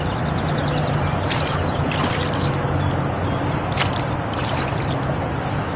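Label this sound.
oars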